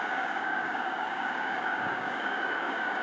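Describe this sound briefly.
SNCB HLE 13 electric locomotive hauling an intercity train on the approach.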